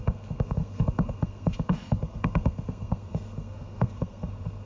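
Fingers tapping and handling a smartphone, heard through its own microphone as a quick, irregular run of small taps and knocks over a steady low hum. The taps stop about four seconds in.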